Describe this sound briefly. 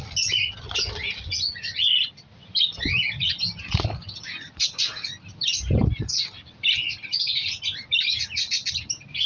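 A flock of budgerigars chirping and chattering without a break, many birds at once, with a few dull thumps scattered through.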